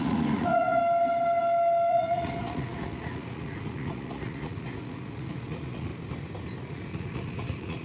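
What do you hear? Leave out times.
Electric locomotive-hauled express passenger train passing close by.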